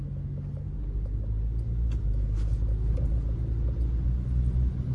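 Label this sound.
car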